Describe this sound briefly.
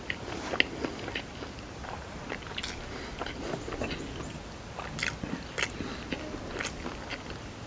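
Close-up eating sounds: a man chewing and biting a mouthful of rice and stir-fried black bolete mushroom, with irregular soft clicks and smacks.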